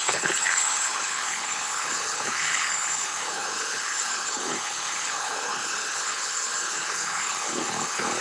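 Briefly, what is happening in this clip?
Electric hand mixer running steadily with a constant motor whine as its beaters churn soured milk in a plastic basin.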